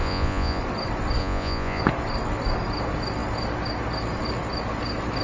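Insect chirping steadily outdoors, a high-pitched chirp about three times a second, over faint ambient noise; a single light click about two seconds in.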